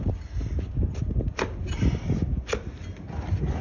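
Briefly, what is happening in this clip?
Donkey hoof being pared with a large flat trimming blade pressed down onto a wooden bench: sharp cracks as slices of hard hoof horn split off, four loud ones and fainter crunches between.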